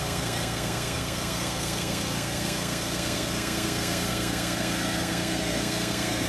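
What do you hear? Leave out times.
Two-stage snow blower's engine running steadily under load while its auger and impeller throw snow out of the chute.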